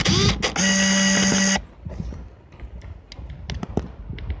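Canon Autoboy Epo 35mm compact film camera firing a frame. A short burst of shutter and lens-mechanism clicks and rising motor whirs is followed by about a second of steady motor whir as the film winds on, which stops abruptly.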